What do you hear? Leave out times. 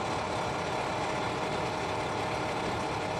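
Parked fire engines' diesel engines idling steadily, with a constant whine.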